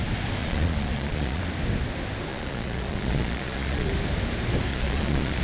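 Steady rush of water pouring down a long wall fountain, with gusty wind buffeting the microphone.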